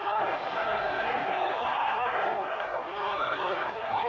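Stadium crowd ambience: a steady murmur of many overlapping voices from spectators and players, with scattered calls.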